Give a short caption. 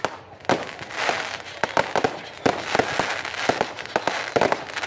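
Fireworks and firecrackers going off in a rapid, continuous string of bangs, pops and crackling, with a few short lulls.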